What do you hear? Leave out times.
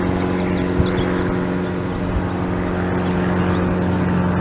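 Steady machinery hum: a low tone with its overtones, slowly growing a little louder. Faint high chirps come and go several times over it, with an occasional click.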